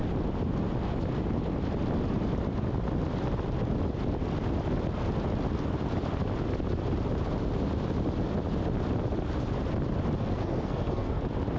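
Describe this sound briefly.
Steady road and engine rumble of a vehicle driving along, with wind buffeting the microphone.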